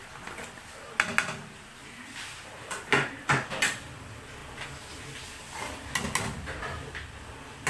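Vegetables tipped off a plate into a large aluminium pot of simmering broth, with sharp clinks and knocks of plate and pot in four short bunches.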